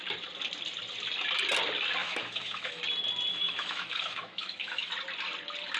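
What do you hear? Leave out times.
Kitchen tap running steadily into a stainless steel sink as pots and utensils are rinsed under it, with splashing and scattered clinks of steel dishes.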